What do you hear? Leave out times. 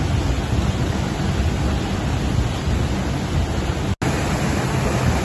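Steady rush of water from a rocky mountain stream's cascades and pools, an even hiss with a deeper rumble in places, cut off abruptly for an instant several times as short clips are joined.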